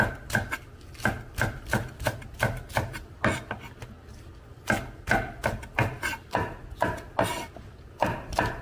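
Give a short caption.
Kitchen knife chopping green onions and green chili peppers on a wooden cutting board.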